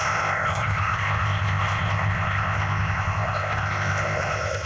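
Fiat 640 tractor's four-cylinder diesel running steadily while it pulls a rotavator, heard as a faint, even low drone.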